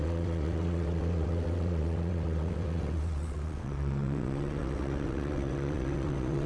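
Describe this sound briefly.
Straight-piped Freightliner Classic XL diesel engine pulling under load, loud and steady.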